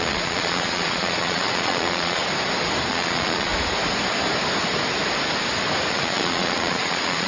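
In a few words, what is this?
waterfall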